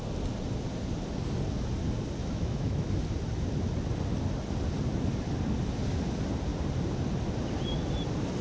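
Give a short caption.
Ocean surf breaking on a rocky shore, a steady rush of noise, with wind rumbling on the microphone.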